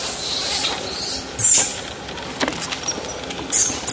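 Scattered faint rustles and clicks, several short ones spread across a few seconds.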